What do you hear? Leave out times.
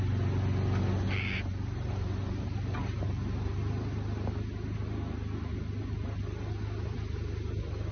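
23 hp Vanguard V-twin engine pushing a jon boat along at a steady cruise, a constant low drone with no change in speed.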